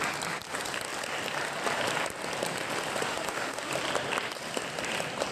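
Audience applauding steadily, breaking out right as the choral-speaking performance ends.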